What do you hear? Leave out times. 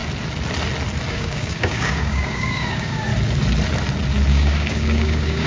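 Sliced bitter melon and salted egg frying in a pan, a steady gentle sizzle, while a silicone spatula stirs and scrapes through it with a few light scrapes.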